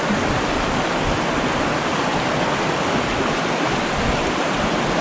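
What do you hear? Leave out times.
Mountain river water flowing over rocks into a pool: a steady rush of water.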